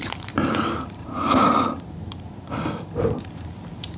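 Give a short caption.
Close-miked crunching and chewing of fried chicken coated in spicy tteokbokki sauce, bite after bite.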